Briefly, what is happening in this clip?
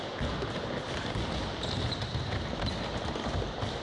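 Basketballs bouncing on a hardwood gym floor, with a few short sneaker squeaks, over a steady low rumble of the hall.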